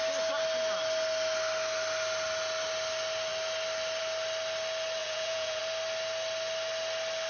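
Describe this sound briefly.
Hoover Dust Manager Pets 2300 W canister vacuum cleaner running steadily with a constant high motor whine while it sucks up bag dust and fluff.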